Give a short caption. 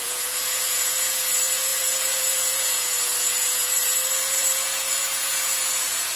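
Handheld angle grinder running continuously as its disc cuts into the face of a flour-mill grinding stone, dressing the stone's grooves. A steady whine wavers slightly in pitch as the load changes, under a gritty hiss of disc on stone.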